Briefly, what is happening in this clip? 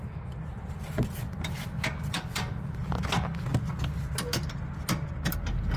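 Ratcheting wrench clicking in short irregular runs as suspension arm bolts are snugged up, with a steady low hum underneath.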